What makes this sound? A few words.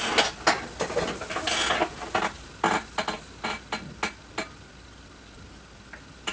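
clicks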